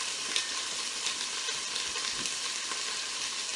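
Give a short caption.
Raw chicken pieces sizzling in a hot pan just after going in: a steady, high hiss of frying.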